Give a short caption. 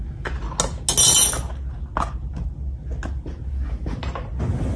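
A metal spoon scraping soft avocado flesh from its skin.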